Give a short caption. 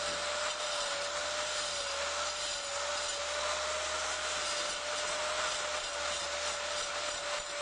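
Angle grinder running continuously as its disc cuts grooves along a row of red clay bricks: a steady, slightly wavering whine over a dense grinding noise.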